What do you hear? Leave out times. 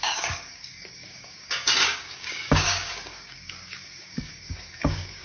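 Plate and utensils clinking and scraping during a meal, with several sharp knocks spread through and short scraping sounds between them.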